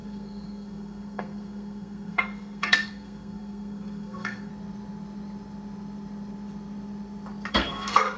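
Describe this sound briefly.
A utensil and a small cup knocking and scraping against a stainless-steel saucepan as thick ketchup is scooped out and poured into a funnel.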